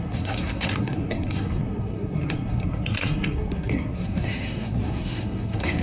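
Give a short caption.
Light handling taps and clicks.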